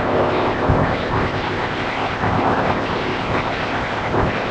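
Steady wind rushing over the microphone, with road noise, from travelling along a paved road.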